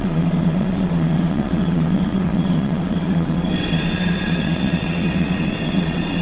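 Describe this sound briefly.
Freight train rolling past with a steady low rumble.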